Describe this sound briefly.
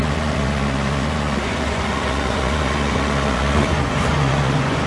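Caterpillar 730 articulated dump truck's diesel engine running steadily while the hydraulic rams tip the dump body up and lower it again.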